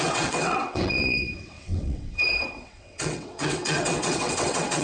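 A CNY home embroidery machine stitching with a rapid, even clatter, which stops about a second in. Two short beeps from its control panel come during the pause, about a second and two and a half seconds in, and the stitching clatter then starts again about three seconds in.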